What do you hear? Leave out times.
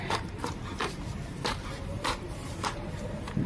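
A folded-paper craft being handled with tweezers and gloved hands.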